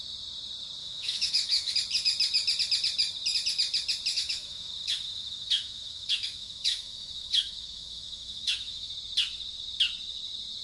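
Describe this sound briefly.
Steady high insect buzz, with bird calls over it.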